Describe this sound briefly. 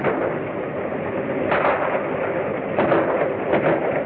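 Gunshots.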